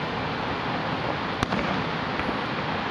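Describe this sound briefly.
Aerial fireworks shells bursting: four sharp bangs.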